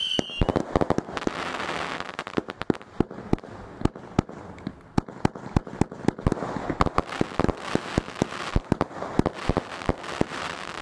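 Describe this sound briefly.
A firework compound cake fires a rapid, continuous run of shots and bursts over constant crackling.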